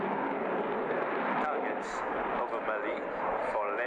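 Dassault Rafale's twin Snecma M88-2 turbofans in flight overhead, a loud, steady jet noise, with a public-address commentator's voice faintly over it.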